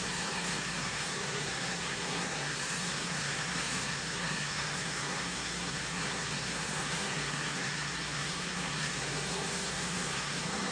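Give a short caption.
Pressure washer running steadily while its zero-degree pencil stream cuts into clay soil.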